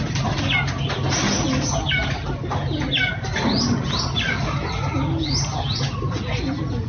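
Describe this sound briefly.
Domestic pigeons feeding as a flock, with wings flapping and low cooing, and many short high bird chirps throughout.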